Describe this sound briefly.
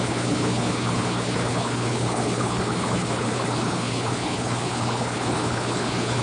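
Steady electric hum of aquarium pump equipment: a constant low drone with a few steady tones over a hiss of running water and air.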